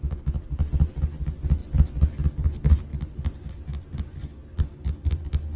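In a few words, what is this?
finger tapping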